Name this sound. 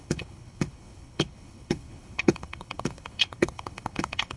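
clicks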